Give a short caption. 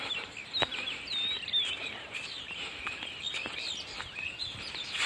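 Many small birds chirping and twittering without pause, in quick high gliding notes, with a few faint clicks scattered among them.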